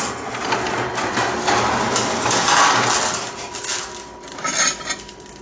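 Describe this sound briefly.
A hand file scraping over the flat of a steel band saw blade at its welded joint, taking off the weld line. A few light metallic clicks come first.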